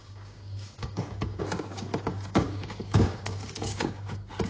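Plastic food-storage containers and jars knocked and set down on the shelves of an open refrigerator: a string of clicks and clatters, the loudest a knock about three seconds in, over a low steady hum.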